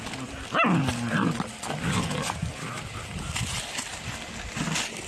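Malaklı–Kangal cross puppies squabbling: one sharp yelp about half a second in that falls in pitch, followed by a few shorter whines and growls over rustling paper.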